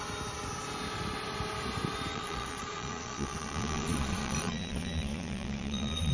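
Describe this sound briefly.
ZLL SG908 quadcopter drone hovering overhead, its four brushless motors and propellers giving a steady many-toned hum, with wind buffeting the microphone.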